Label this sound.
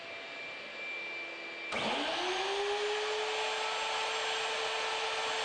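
mortising router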